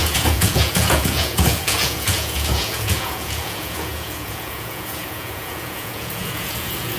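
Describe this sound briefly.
An iguana's claws scrabbling and scraping on a bathtub's hard surface in a panicked scramble.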